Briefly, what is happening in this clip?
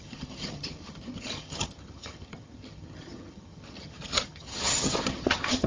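Stiff cross-stitch canvas rustling and crinkling as it is unfolded and smoothed flat by hand.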